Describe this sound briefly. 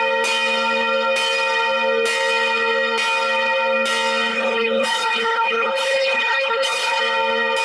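Full peal of a six-bell church ring, tuned As° c' es' f' g' b', heard from inside the belfry.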